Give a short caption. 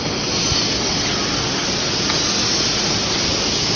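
Steady outdoor background noise: an even hiss and rumble.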